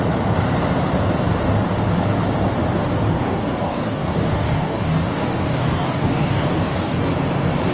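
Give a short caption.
Steady low rumble of distant traffic.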